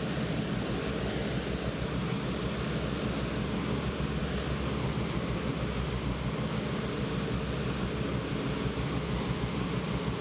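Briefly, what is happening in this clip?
Motorboats running at speed over open water: a steady low engine rumble under rushing wind and wake spray on the microphone.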